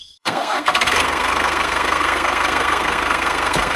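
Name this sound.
toy motor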